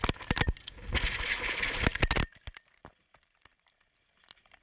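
Helicopter crash impact: a loud, rapid run of cracks and smashing blows as the aircraft breaks up on hitting the ground, cutting off suddenly about two and a half seconds in, followed by faint scattered ticks.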